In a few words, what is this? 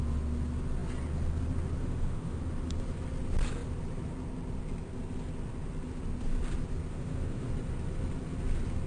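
bus engine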